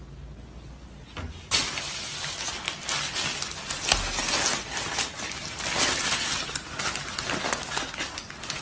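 Paper burger wrapper being unwrapped by hand: faint crinkling and rustling that starts about one and a half seconds in and dies away a couple of seconds before the end.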